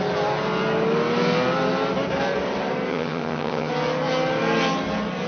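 Several figure-8 race car engines running together on the track, their notes slowly rising and falling as the cars accelerate and pass.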